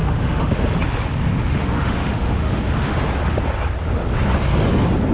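Wind buffeting the microphone over sea water washing against a boat's hull, with a steady low boat-engine hum beneath.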